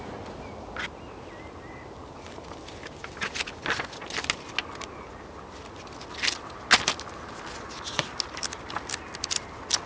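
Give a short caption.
Handling noise.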